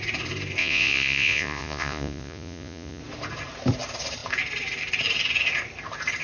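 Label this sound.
toothbrush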